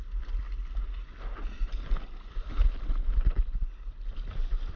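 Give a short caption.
Wind buffeting a camera microphone as a steady low rumble, over water lapping around a stand-up paddleboard on the sea.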